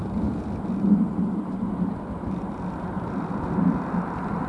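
Rumble of a Boeing E-3 Sentry's four Pratt & Whitney TF33 turbofan engines as the jet rolls along the runway just after touchdown. It is heard from a distance, and it swells and fades unevenly.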